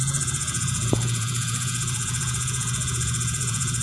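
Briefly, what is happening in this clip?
Sharp top-load automatic washing machine running its spin-dry cycle with a steady low hum.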